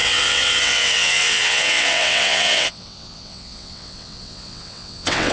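Angle grinder cutting into a screwdriver's plastic handle, running loud with its pitch wavering under load, then cutting off suddenly about two and a half seconds in. Near the end, a short burst of hammer blows.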